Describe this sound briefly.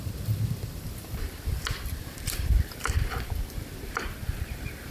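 Food frying and sizzling in a large cooking pot while a ladle stirs it, knocking against the pot in sharp clicks.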